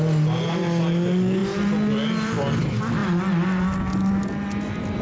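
Lada VFTS rally car's four-cylinder engine running hard as the car drives through a corner on a rally stage, its pitch holding steady with a brief dip and waver about two and a half seconds in.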